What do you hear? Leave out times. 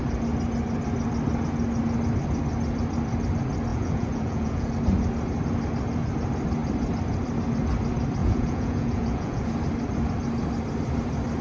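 A diesel fire engine idling.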